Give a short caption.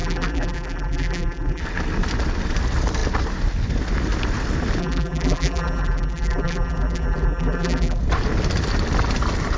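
Mountain bike riding a rough dirt trail: tyres rolling over dirt and rock with frequent rattles and knocks from the bike, under steady wind buffeting on the microphone.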